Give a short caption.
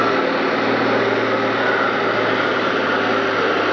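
Farm-stock pulling tractor's diesel engine running flat out under heavy load as it drags a weight-transfer sled, a loud steady noise.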